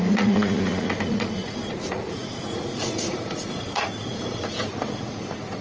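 Screwdriver and small hand tools clicking and tapping against a plastic front bumper grille as its screws are undone: scattered sharp clicks, the loudest about four seconds in. A steady low hum runs through the first second and a half.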